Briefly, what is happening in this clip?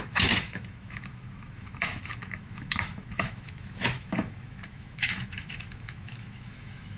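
Irregular clicks, knocks and scraping from hands handling and fitting the plastic housing of an LED par light.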